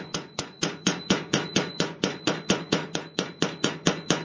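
Rapid, even hammer blows on a steel shear blade laid over a steel heel dolly, about four strikes a second, each a sharp metallic ring, with a thin high ring hanging steadily under them. The blade is being hammered to bend set back into a damaged shear.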